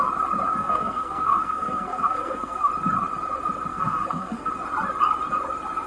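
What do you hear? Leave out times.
Steady, rough droning hum of workshop machinery running, with an irregular low rumble beneath it.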